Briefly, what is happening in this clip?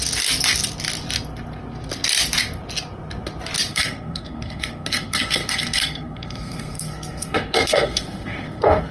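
Clicks and knocks of an airsoft gas blowback pistol and its magazine being handled.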